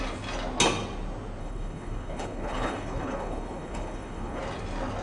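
A metal slotted spoon stirring hot milk in a pan, with a sharp metallic clack against the pan about a second in and a lighter knock a little later.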